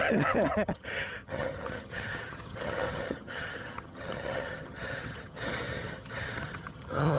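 A mountain biker breathing hard close to a chest-mounted camera: quick rhythmic breaths, about two to three a second. A voice sounds briefly at the start and a short vocal grunt near the end.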